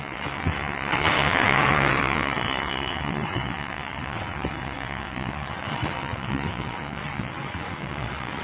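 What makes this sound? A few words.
traffic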